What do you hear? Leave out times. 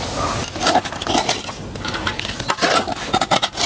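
A metal hand spade digging and scraping in gritty soil, making an irregular run of scrapes and sharp clicks.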